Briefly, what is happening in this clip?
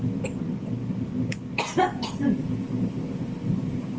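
A woman sneezing.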